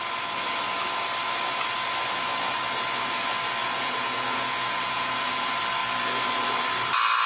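Electric OEM-brand rotary-vane vacuum pump running steadily with a motor hum and a steady whine while it pulls a vacuum on a car's AC system. It becomes much louder just before the end.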